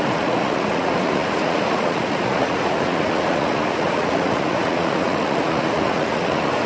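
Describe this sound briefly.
Creek water flowing: a steady, unbroken rush of running water.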